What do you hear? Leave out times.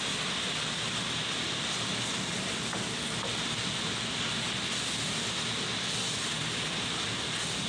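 Steady frying sizzle from sliced vegetables sautéing in an aluminium pot and pork belly frying in an iron pan beside it. A utensil clicks and scrapes against the pot as the vegetables are stirred.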